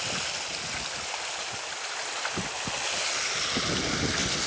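Sea water washing with wind rumbling on the microphone, the wind gusts getting stronger near the end.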